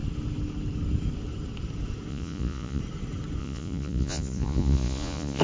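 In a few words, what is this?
kayak pedal drive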